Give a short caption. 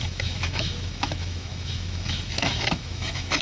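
Small cardboard toy box being handled and turned over in the hands: scattered light taps and scrapes of fingers on cardboard.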